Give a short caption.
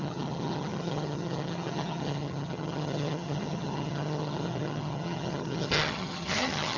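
Cinzano speedboat's engine idling steadily.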